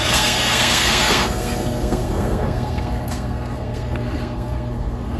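Brief rustle of hands handling the eggs, about half a second in and lasting about a second, over a steady low electrical hum.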